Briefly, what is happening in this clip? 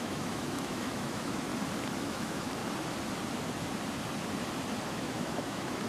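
Muddy floodwater rushing.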